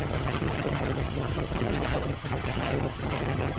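Hurricane Ian's wind gusting hard across the microphone: a deep, uneven rumble under a broad rushing hiss that swells and drops every moment.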